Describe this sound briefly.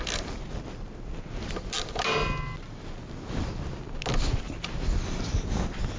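Socket wrench and metal hand tools clicking and clinking while bolts on a motorcycle's front brake caliper are loosened: a string of separate sharp clicks and knocks.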